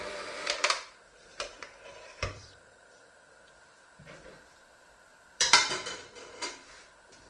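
Electric hand mixer running with its beaters in a steel bowl of dough, switched off about half a second in. Then a few knocks as it is set down, and a loud clatter of dishes or pans about five and a half seconds in.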